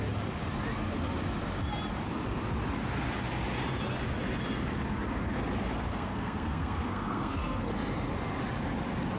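Busy city street ambience: steady traffic noise with people talking in the background.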